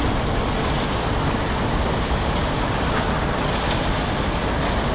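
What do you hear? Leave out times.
Steady low rumble of city road traffic, unbroken.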